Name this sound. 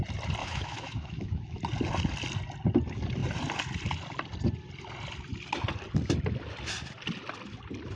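paddle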